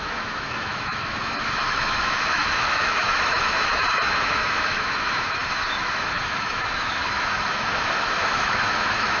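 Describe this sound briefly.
Motor scooter running slowly through flooded traffic: steady engine and road noise throughout.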